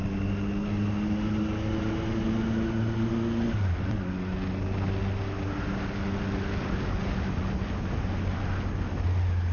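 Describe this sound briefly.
Engine of the camera vehicle running at fairly steady revs over a constant rush of road and air noise.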